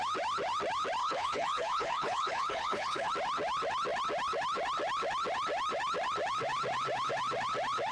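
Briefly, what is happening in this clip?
A stack of horn loudspeakers blaring a siren-like warble at full volume.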